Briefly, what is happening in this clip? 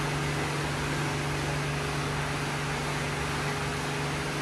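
Christ Genius C160 rollover car wash running through its cycle, with a steady motor hum under a wash of noise.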